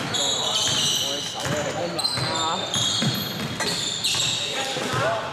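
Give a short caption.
Basketball dribbled on a hardwood gym floor during a scrimmage, with many short high sneaker squeaks from players cutting and stopping, and players calling out. Everything echoes in a large sports hall.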